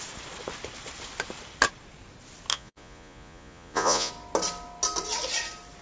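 A spatula scraping and tapping against a stainless steel wok: small clicks while stirring. From about four seconds in come three louder scrapes, each leaving the wok ringing briefly as food is scooped out of it.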